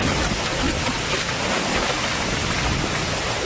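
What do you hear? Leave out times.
Typhoon wind and driving rain.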